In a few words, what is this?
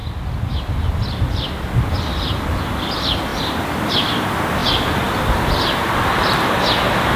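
outdoor ambience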